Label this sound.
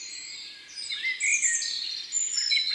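birds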